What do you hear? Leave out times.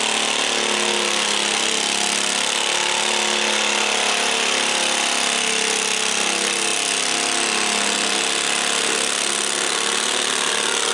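Garden tractor engine at full throttle under load, pulling a weight-transfer sled.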